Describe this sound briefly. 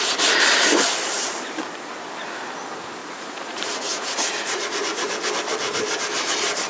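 Steel wool scrubbing pale boiled linseed oil into an old timber tabletop in fast back-and-forth strokes.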